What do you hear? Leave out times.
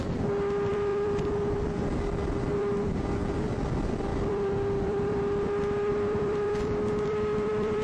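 An engine held at high revs during a fast run. Its note climbs slowly.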